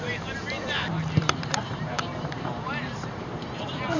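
Distant voices of soccer players and spectators calling out across the field, over steady outdoor background noise, with a few sharp clicks about a second and a half to two seconds in.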